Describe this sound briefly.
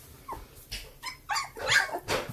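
Old English Sheepdog puppies yapping in short, high calls.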